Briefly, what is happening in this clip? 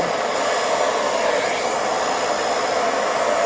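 Hair dryer with a nozzle running steadily, blowing a strong air stream.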